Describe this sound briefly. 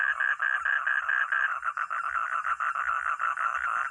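Chorus of frogs calling, a dense run of fast pulsing calls.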